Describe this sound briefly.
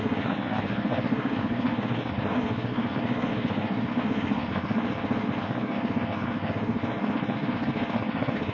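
Fishing boat's engine running at a steady, even drone.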